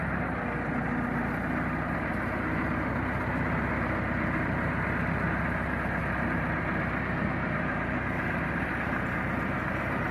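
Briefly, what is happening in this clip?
Massey Ferguson 385 tractor's four-cylinder diesel engine running steadily as it drives across a field, heard close up from the driver's seat.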